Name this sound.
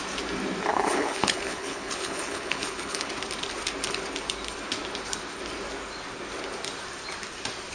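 puppy claws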